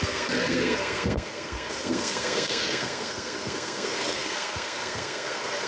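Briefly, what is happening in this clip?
Chicken pieces simmering in gravy in a cooking pot, a steady bubbling hiss.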